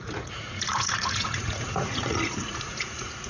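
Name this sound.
water tap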